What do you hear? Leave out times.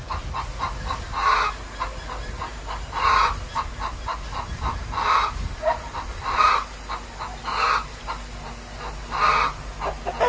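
Chicken clucking.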